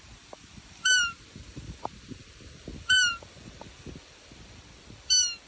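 Roe deer call blown four times, short high peeps about two seconds apart, each dropping slightly in pitch. It imitates a doe's fiep to draw a rutting roebuck in.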